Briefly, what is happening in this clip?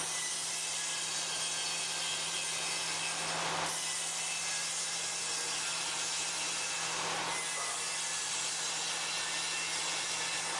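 5-axis CNC router spindle milling wood.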